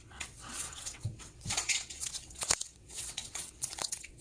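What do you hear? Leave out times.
Stiff, over-activated slime being stretched and pulled apart by hand, giving off a scattered series of small crackles and tearing snaps.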